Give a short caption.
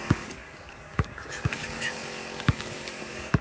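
A basketball bouncing on a paved driveway as a player dribbles.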